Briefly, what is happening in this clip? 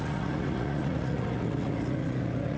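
Side-by-side UTV engine droning steadily as the machine drives through deep water, with water washing around the vehicle.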